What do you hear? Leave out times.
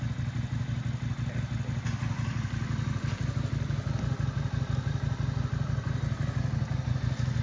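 Motorcycle engine idling with a steady low, pulsing note.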